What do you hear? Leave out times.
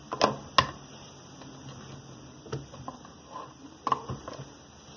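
Scattered light clicks and taps of hands handling a small drone frame and its parts on a workbench.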